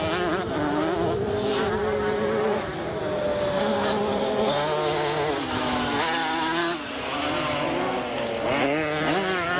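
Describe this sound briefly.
125cc two-stroke motocross bikes racing, their engines revving up and down in pitch as the riders work the throttle over the track.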